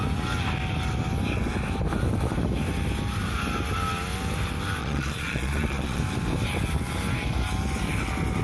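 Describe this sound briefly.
Backpack brush cutter's small petrol engine running at high speed while its blade cuts grass.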